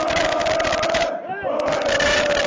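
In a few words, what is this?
crowd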